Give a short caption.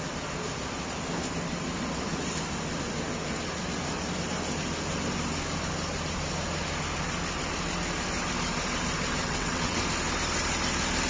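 A bus's diesel engine idling steadily, gradually getting louder.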